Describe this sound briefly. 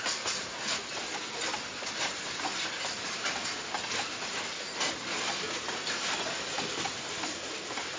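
Freight cars (covered hoppers and tank cars) rolling slowly past at close range, their wheels clicking and knocking over the rail joints, with a steady thin high squeal from the wheels running throughout.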